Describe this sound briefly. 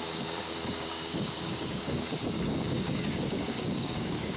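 Motor-driven wood lathe running steadily, a continuous hum, as a hand-held tool scrapes and smooths the wooden vessel spinning on its spindle.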